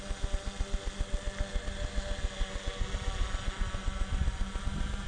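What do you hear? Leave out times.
Three-rotor tricopter's electric motors and propellers buzzing as it flies overhead, the pitch shifting up and down with throttle, over a fast, low, regular fluttering throughout.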